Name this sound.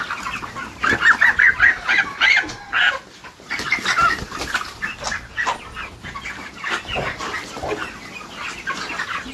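chicken flock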